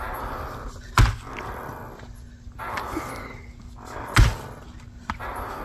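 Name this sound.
axe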